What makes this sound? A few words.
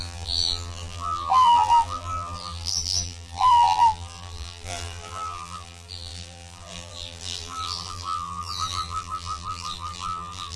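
dove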